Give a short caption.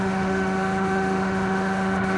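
Steady electrical hum of a small motor or appliance running, one unchanging pitch with higher overtones.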